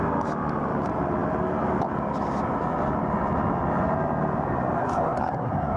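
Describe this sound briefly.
Paramotor engine running, its pitch gliding up and down as the aircraft flies past.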